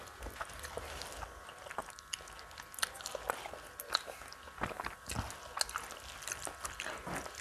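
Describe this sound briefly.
Close-miked eating sounds: a person chewing mouthfuls of rice and jackfruit curry eaten by hand, with many small, irregular wet mouth clicks.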